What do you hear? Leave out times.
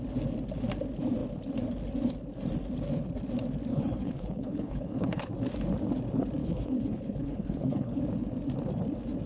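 Road bicycle climbing slowly over rough, worn asphalt: a steady rattle and hum of tyres and frame vibration, picked up by a camera mounted on the handlebars.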